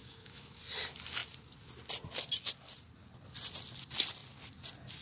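Handling noise as a wooden wheel is pulled off its axle bolt, with dry grass and leaves crackling and a string of sharp clicks and knocks; the loudest knock comes about three and a half seconds in.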